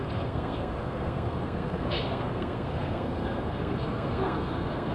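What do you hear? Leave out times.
Steady engine and road rumble inside a moving bus's cabin, with a few faint rattles.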